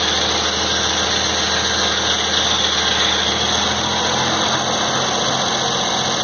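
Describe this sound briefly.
Antique circular sawmill running: its power unit and large circular blade make a steady, loud mechanical din as the carriage feeds a log through the saw.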